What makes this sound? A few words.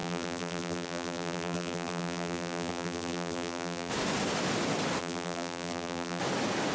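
ocean surf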